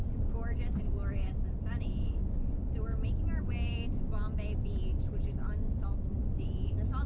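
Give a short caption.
A woman talking steadily over the continuous low rumble of engine and road noise inside the cab of a moving Ram ProMaster camper van.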